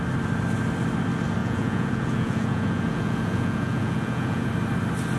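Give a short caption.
A fire engine's pump and engine running steadily at constant speed to feed a hose line, with the hiss of water spraying from the hose nozzle.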